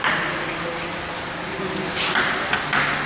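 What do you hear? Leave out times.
Chalk writing on a chalkboard: a handful of sharp taps as the chalk strikes the board, spaced irregularly, with faint scratching between them.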